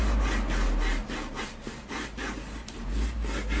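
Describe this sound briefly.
Pencil scratching lightly on drawing paper in many short, faint strokes, with the hand rubbing over the sheet and a low rumble underneath.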